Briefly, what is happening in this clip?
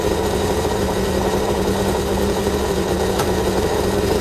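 Small two-stroke engine of a Husqvarna petrol garden power tool idling steadily.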